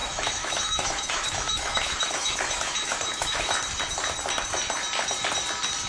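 Many hands clapping together in a dense, uneven patter, with a small metal handbell ringing steadily over it and a steel plate being beaten.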